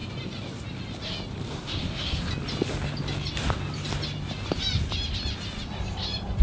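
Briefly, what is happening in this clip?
Small birds chirping and singing on and off.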